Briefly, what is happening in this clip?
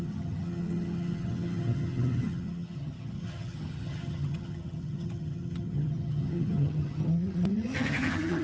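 Turbocharged BMW E30 320i engine revving up and down repeatedly.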